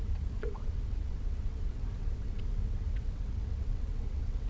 bärwalder see, silent waves at a lake plattform
a mellow wind and the silent waves of the lake hitting the concrete lake plattform
soundmap d - social ambiences & topographic field recordings